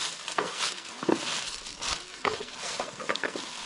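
Dry fallen oak leaves crackling and rustling in short, irregular bursts as hands sift through them to pick up acorns.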